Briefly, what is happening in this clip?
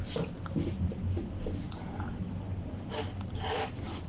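Wooden graphite pencil scratching on paper while sketching: faint short scrapes at irregular intervals, a few of them longer strokes.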